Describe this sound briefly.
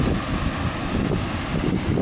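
Wind gusting against the microphone in irregular low buffets, over a steady rush of river water pouring through a weir.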